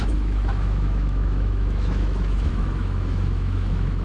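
Steady low rumble of a small fishing boat's outboard motor running, with a couple of sharp clicks near the start.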